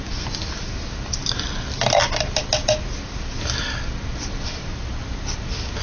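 Drawing stick scratching and dabbing ink on collage paper, faint, with a quick run of about five sharp clicks about one and a half seconds in, the first the loudest.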